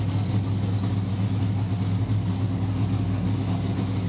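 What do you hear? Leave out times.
Top Fuel dragster's supercharged V8 running in a pit warm-up, idling with a steady low note.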